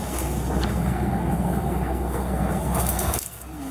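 Wind rumbling on a handheld camera's microphone, with rustling and handling noise as the camera moves through grass and brush. The rumble drops away suddenly about three and a half seconds in.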